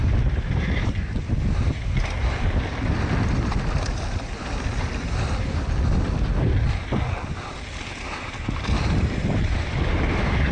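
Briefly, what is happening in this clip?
Wind buffeting the microphone and tyres rumbling over a dry dirt trail as a mountain bike descends at speed, with scattered knocks from the bike rattling over bumps.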